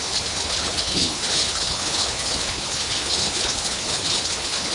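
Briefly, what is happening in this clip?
Light rain falling on standing floodwater, a steady even hiss with a few faint drip-like ticks.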